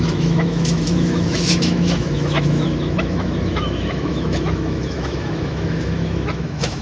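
Chukar partridges clucking, with scattered short, sharp calls.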